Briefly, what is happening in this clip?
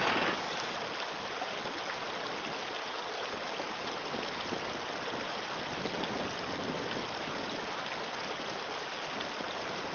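Mercedes-Benz Unimog U 4023 diesel truck driving on a snowy road: steady engine and tyre rumble with wind noise, in several cut-together takes.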